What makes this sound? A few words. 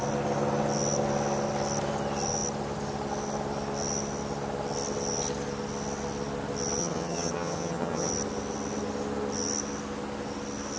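insect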